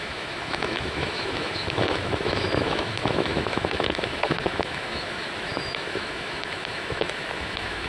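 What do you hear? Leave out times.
Scattered light ticks and crackles coming in irregular clusters, with a few short high chirps now and then.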